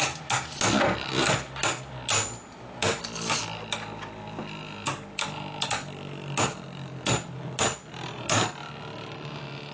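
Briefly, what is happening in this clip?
Two Hasbro Beyblade Burst tops, Kerbeus K2 and Yegdrion Y2, spinning in a plastic Beystadium and clashing again and again.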